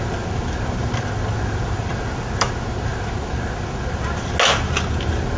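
Ryobi AirStrike cordless brad nailer firing brads into pieces of wood packed into a rotted door jamb: a sharp crack just after halfway and another at the very end, with faint clicks of handling between.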